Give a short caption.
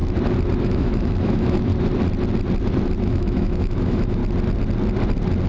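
Onboard blower dryers of a Ryko SoftGloss XS 2.0 in-bay rollover car wash blowing air over the car, a steady rush heard from inside the car's cabin.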